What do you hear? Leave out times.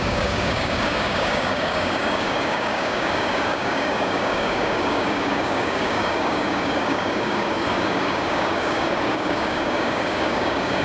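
Freight train of enclosed double-deck car-transporter wagons rolling past at speed.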